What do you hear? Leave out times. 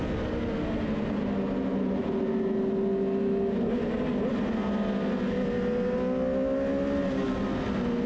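Onboard sound of a Honda CBR650R's inline-four engine at race pace, with wind rush on the camera mic.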